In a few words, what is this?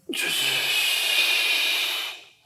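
breathing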